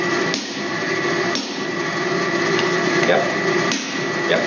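A sledgehammer striking a hand-held top tool on a hot, layered steel billet lying on an anvil, with a few sharp metallic blows and a short ring after each. The blows are about a second apart, with a longer pause before the last one. This is setting the forge weld: squeezing the gaps out of a Damascus stack of EN42J and 15N20 steel.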